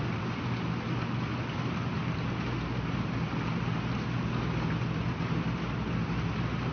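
Steady rain falling, with a faint low hum underneath.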